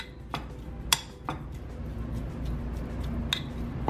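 Metal spoon clinking and scraping against a ceramic dish while mashing and mixing a tuna filling: about half a dozen separate clinks, irregularly spaced.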